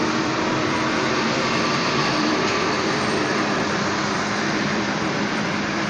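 Jet airliner engines running steadily on the apron: an even rushing hiss with a faint low hum underneath.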